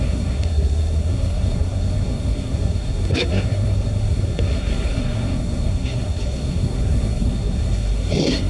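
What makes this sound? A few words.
sniffing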